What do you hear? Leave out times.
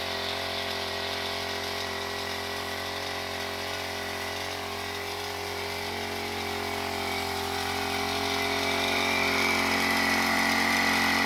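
Small engine of a Honda backpack motorised mist sprayer running steadily.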